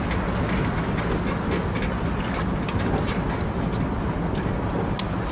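Truck driving on a rough desert dirt road, heard from up on its high rack: a steady rumble with scattered rattles and knocks throughout.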